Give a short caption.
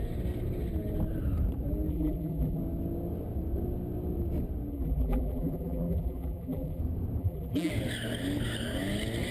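BMW E34 M5's straight-six engine revving up and down hard under load, heard inside the cabin.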